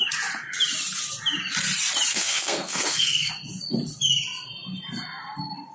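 Paper rustling as a sheet of notes is handled and turned, loudest in the middle. Behind it a bird chirps over and over in short falling notes.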